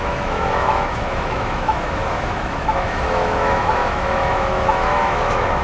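Accessible pedestrian signal's locator tone ticking about once a second at a signalled city intersection, over the steady sound of car traffic passing and idling.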